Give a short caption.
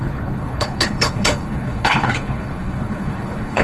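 A silicone spatula working scrambled eggs in a non-stick frying pan.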